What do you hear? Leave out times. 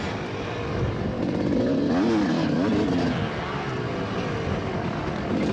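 Suzuki RM250 two-stroke motocross bike's engine, ridden hard: its pitch climbs and drops again and again as the throttle is opened and the gears are shifted, with a few stretches held at steady revs.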